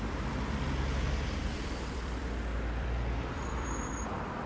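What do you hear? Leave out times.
Road traffic noise from passing cars on a city street.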